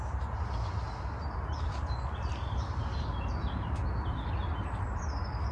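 Small birds chirping and calling in many short notes over a steady low rumble.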